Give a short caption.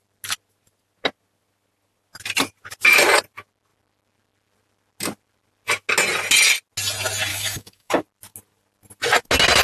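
Electric arc welding in short runs on steel: the arc crackles and sizzles, with a steady mains hum under some runs.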